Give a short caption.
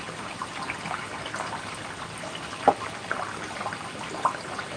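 A cat lapping water from a bowl: a long run of small wet clicks over a faint steady hiss.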